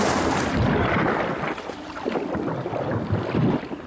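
Bull hippos fighting in muddy shallows: heavy splashing and churning of water and mud, with a big splash at the start that fades into sloshing.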